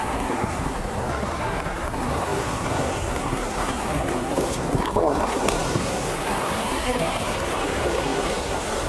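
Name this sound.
ocean waves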